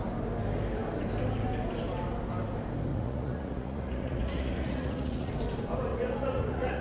Soundscapes > Urban
A lively evening ambience recorded near a restaurant in Tbilisi. Features tourist chatter, Georgian speech, frequent bird activity, and a warm outdoor atmosphere. A vibrant, social urban soundscape with natural elements. If you’d like to support my work, you can get all my ambience recordings in one pack on a pay-what-you-want basis (starting from just $1). Your support helps me continue creating both free and commercial sound libraries! 🔹 What’s included?